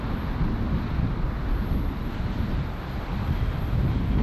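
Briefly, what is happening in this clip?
Approaching diesel locomotives with a steady low engine rumble.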